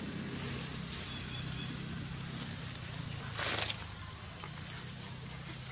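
Steady high-pitched drone of insects, with a brief rustle about three seconds in.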